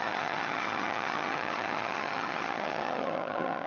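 Football stadium crowd, a steady wash of cheering and noise celebrating the home side's goal.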